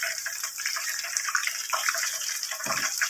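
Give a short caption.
Chicken pieces deep-frying in hot oil, a steady dense sizzle full of tiny crackles. A few short knocks of a metal slotted spoon against the pan as the fried pieces are lifted out.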